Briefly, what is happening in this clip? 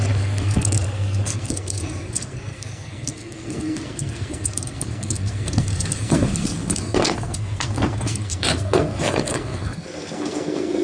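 Metal hand tools and parts clicking and clinking as an angle grinder armature is taken apart by hand: a bearing puller and a screwdriver working at the armature's bearing and fan.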